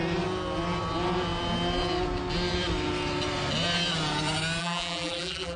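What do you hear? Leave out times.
Several dirt-track racing motorcycle engines revving as they race around the track, their pitches stepping up and down with throttle and gear changes.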